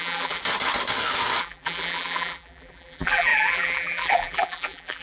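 Sellotape being pulled off the roll: a loud rasping pull for about two seconds, then a second, shorter pull. Softer wavering sounds and a few clicks follow about two and a half seconds in.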